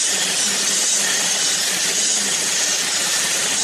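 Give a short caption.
String trimmer running steadily at high speed, its spinning line cutting through long grass.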